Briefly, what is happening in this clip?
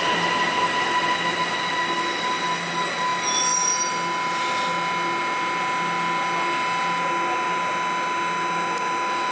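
Toronto TTC subway train running through an underground station: a steady rumble of steel wheels on rail with a high steady whine and a regular low clacking beat.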